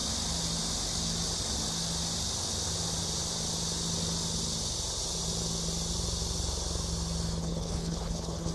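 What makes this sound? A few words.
cicada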